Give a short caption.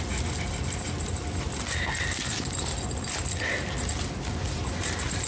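A cat panting with its mouth open after play, with intermittent light metallic jingling from a feather wand toy.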